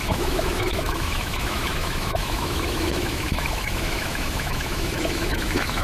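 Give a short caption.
Creek water trickling over rock, a steady running sound.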